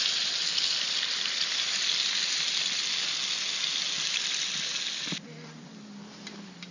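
Marinated beef sizzling in a cast-iron skillet over a campfire: a steady, dense frying hiss that stops suddenly about five seconds in.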